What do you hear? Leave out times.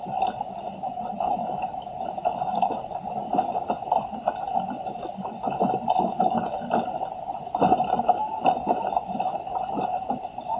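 Muffled underwater ambience picked up by a submerged camera's microphone: a steady hum with many faint, irregular clicks and ticks.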